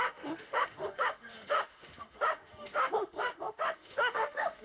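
Caged young dogs barking repeatedly, about three sharp barks a second, with two brief pauses.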